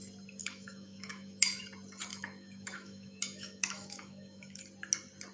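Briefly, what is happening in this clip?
A spoon stirring cornflour and water in a small glass bowl to make a slurry, clinking and scraping against the glass in quick, uneven ticks.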